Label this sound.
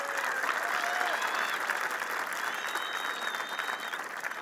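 applause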